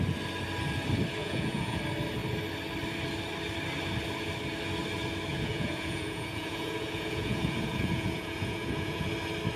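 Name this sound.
excavator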